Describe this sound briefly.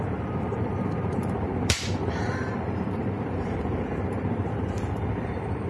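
A scrap of burst balloon rubber being worked at the lips and between the fingers to make a tiny bubble.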